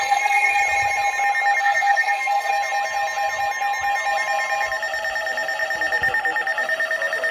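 Several weather alert radios sounding their alarms together for a severe thunderstorm warning: a repeating up-and-down siren sweep, about two a second, layered over steady and beeping alert tones. About four and a half seconds in, the sweep and one steady tone stop, leaving a steady tone with pulsing beeps.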